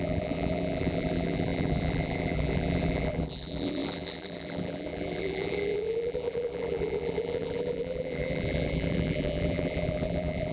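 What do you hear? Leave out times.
A racing go-kart's motor heard from onboard, running at speed.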